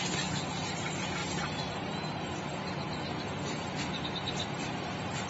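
Insects trilling steadily in one continuous high-pitched tone, over a faint low background hum.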